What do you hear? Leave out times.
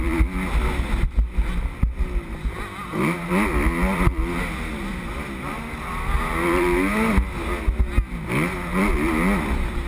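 Motocross bike engine revving up and down again and again as the throttle is worked and gears are changed, heard from a helmet camera with wind noise on the microphone. The sound drops out sharply for a moment a few times.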